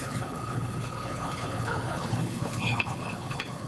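Restaurant background noise: a steady low hum with a faint high whine, and a few light clinks of tableware about three seconds in.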